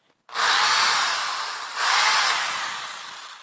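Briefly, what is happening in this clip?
A Black+Decker CurveControl jigsaw cutting a rectangular opening through a wooden layout fascia between drilled pilot holes.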